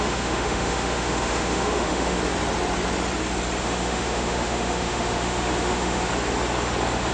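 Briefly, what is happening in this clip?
50W CO2 laser engraver-cutter running a cutting pass at 60% laser power around an engraved wooden board: a steady mechanical hum and whir.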